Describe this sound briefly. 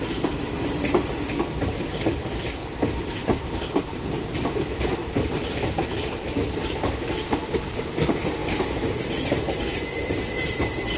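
Indian Railways passenger coaches rolling past: a steady rumble with rapid, irregular clickety-clack of the wheels over rail joints.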